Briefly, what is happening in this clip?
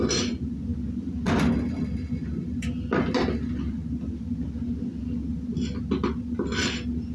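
A metal measuring cup and knife knocking and scraping against a plastic flour bin and a glass mixing bowl as flour is scooped, levelled and tipped in. There are a few sharp knocks.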